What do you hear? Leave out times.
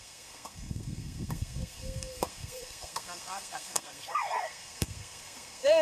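A volleyball being hand-passed back and forth, heard as a scattering of sharp slaps.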